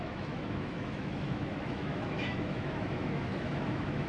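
Steady background din of a busy hawker centre: low rumbling noise with faint distant chatter mixed in.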